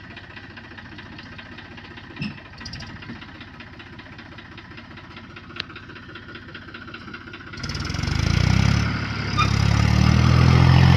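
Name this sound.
tractor engine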